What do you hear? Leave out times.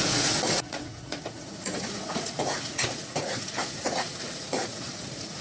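Onions and garlic sizzling in oil in a kadai while a metal spatula stirs, scraping and tapping the pan.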